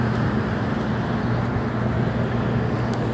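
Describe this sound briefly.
Rooftop package air-conditioning unit running.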